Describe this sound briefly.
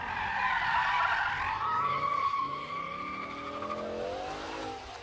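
BMW M5 (E60) with its V10 engine being drifted: the engine revs up and down under power while the tyres give long squeals, in several separate slides.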